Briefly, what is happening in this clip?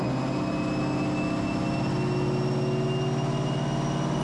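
Whipple-supercharged 5.0L V8 of a 2024 Mustang GT running hard on a chassis dyno in 7th gear at about 160 mph, with a high supercharger whine rising slowly.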